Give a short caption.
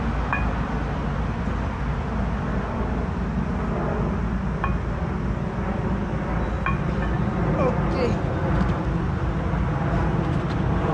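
Steady low outdoor background rumble with a few short, light metallic clinks from kettlebells moved through floor chest flies.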